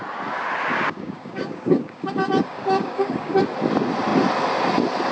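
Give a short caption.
Passing lorries, engines and tyres on the road, with horn toots.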